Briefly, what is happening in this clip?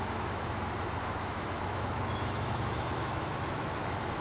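Diesel railcar engine running at a station platform.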